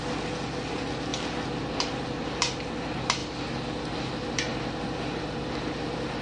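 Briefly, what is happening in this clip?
A wooden spatula stirs chicken and tomatoes in a nonstick frying pan, tapping and scraping against the pan in short, scattered clicks over a steady background hum.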